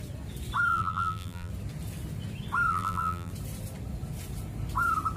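Zebra dove (perkutut) cooing: three short phrases about two seconds apart, each a longer first note followed by two quick notes.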